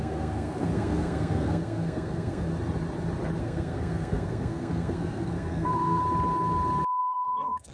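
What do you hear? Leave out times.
Fishing boat's engine running under way, a loud steady drone whose note shifts a few times.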